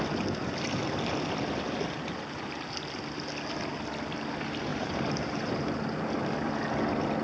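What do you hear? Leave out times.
Helicopter in flight, a steady engine and rotor drone with a faint held hum, mixed with wind noise on the microphone.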